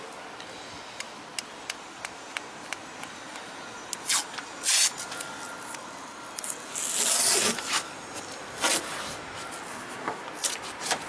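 Blue masking tape being pulled off the roll and laid onto a car body panel: four short ripping bursts, the longest about a second long a little past the middle, with light clicks and taps from handling the tape between them.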